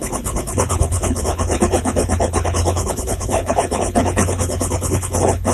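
A stick of chalk rubbed quickly back and forth on paper, a faint, even run of scratchy strokes as a heavy band of colour is laid down.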